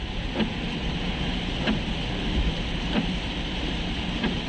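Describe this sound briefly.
Car driving in rain, heard from inside the cabin.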